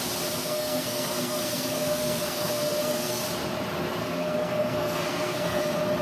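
Bridgeport milling machine's angle head running a long drill through a bronze guide bushing, drilling into 17-4 stainless steel: a steady mechanical whine with one constant tone. A high hiss runs alongside and stops about three seconds in.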